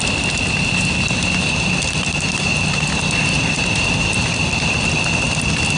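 Wood campfire burning in a metal fire ring, crackling faintly with scattered small pops. A steady high-pitched tone runs underneath.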